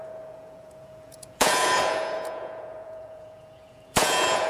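Two shots from a Ruger LCR .357 Magnum snub-nose revolver, about two and a half seconds apart. Each sharp crack is followed by a steel target plate ringing with one clear tone that dies away over about two seconds.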